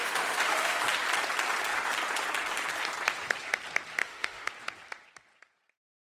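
Audience applauding, dense at first, then thinning into a few separate claps that fade out about five and a half seconds in.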